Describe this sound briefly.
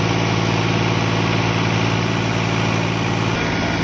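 Tractor-driven wheat thresher running steadily under load.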